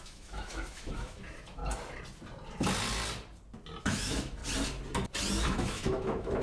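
Pigs grunting in a pen, with several rough scrapes of a shovel from about two and a half seconds in.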